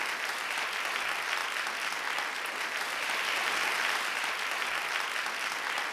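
Steady applause, many hands clapping together in a dense, even patter.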